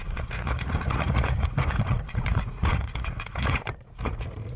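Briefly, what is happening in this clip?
LEGO monster truck driving across a wooden laminate floor, heard close from the camera mounted on it.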